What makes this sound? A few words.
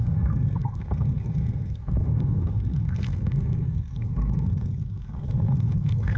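underwater water noise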